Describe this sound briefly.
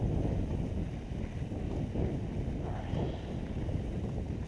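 Wind buffeting a GoPro's microphone during a downhill ski run: a steady low rumble, with the skis scraping over icy, granular snow.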